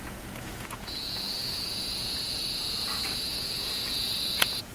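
An insect singing one steady high-pitched note, starting about a second in and cutting off suddenly near the end, with a single sharp click just before it stops.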